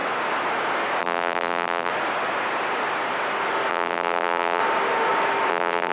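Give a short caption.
CB radio receiver on channel 28 picking up skip.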